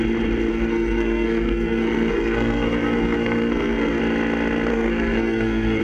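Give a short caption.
Motorcycle engine running at a steady cruise, heard from on the bike with a constant wind rumble.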